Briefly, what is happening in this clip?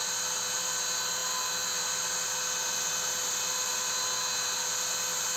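CNC router spindle motor running at speed while its small engraving bit cuts into a hardwood slab: a loud, steady whine with cutting noise.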